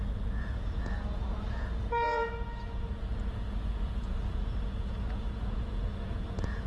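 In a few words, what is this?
train horn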